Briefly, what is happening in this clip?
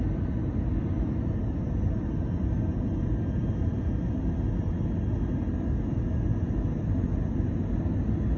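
Airbus A319 cabin noise.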